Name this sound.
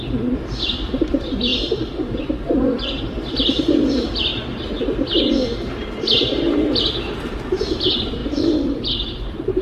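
pigeons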